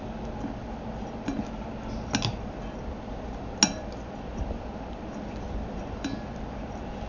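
A few scattered light clinks and taps of kitchenware as shredded chicken breast is mixed with seasoning sauce, the sharpest about three and a half seconds in, over a low steady room hum.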